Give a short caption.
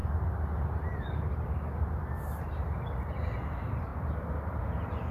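Outdoor ambience with a steady low rumble and a few short bird chirps now and then.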